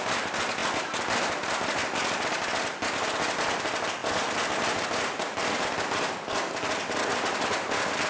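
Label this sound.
firecrackers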